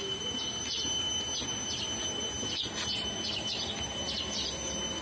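Birds chirping: short high calls scattered throughout, one louder chirp about two and a half seconds in, over a faint steady high tone.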